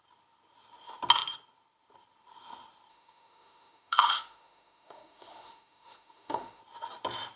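Metal spoon spreading tomato sauce over pizza dough in a round metal baking tray, scraping softly with a few sharp clinks against the tray rim.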